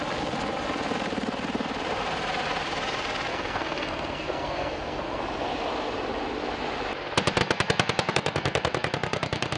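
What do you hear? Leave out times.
Boeing AH-64 Apache attack helicopter's rotor noise, broken by two long bursts of very rapid fire from its 30mm chain gun.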